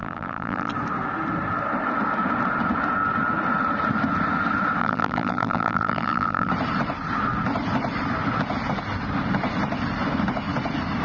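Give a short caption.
Container freight train hauled by an EF66 DC electric locomotive passing through at speed: a steady rumble and clatter of wheels on the rails.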